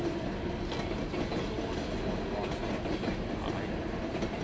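Empty coal cars of a freight train rolling past at a crossing: a steady rumble and rattle of steel wheels on rail, with scattered clicks.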